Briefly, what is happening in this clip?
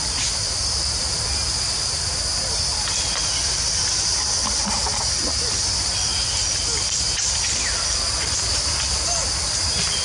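Forest insects buzzing in a faint, steady high-pitched drone, with a few short faint chirps and clicks over a low background rumble.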